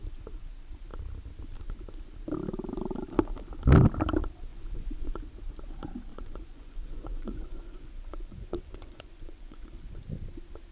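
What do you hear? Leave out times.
Muffled underwater sound picked up by a camera held below the surface.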